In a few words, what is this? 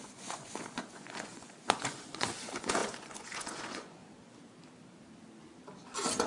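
plastic bag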